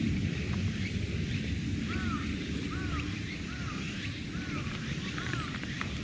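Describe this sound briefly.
Outdoor ambience with a steady low rumble.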